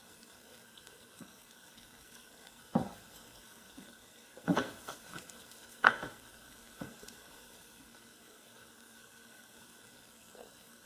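Sauce-coated pork rib pieces being handled and laid into a slow cooker crock, with a glass sauce bottle set down on the tiled counter: quiet wet handling broken by a few sharp knocks, the loudest about three, five and six seconds in.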